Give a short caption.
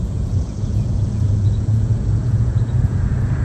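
Distant diesel freight locomotives running as a train approaches: a low, steady hum.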